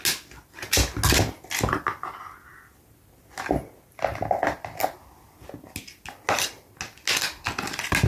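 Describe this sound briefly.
A dog handling an empty plastic food bowl: irregular knocks, clatters and scrapes, some in quick clusters, with short quiet gaps between.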